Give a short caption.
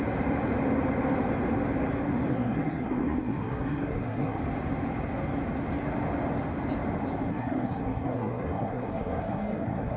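Elizabeth line Class 345 train running, heard from inside the carriage: a steady rumble with a constant hum.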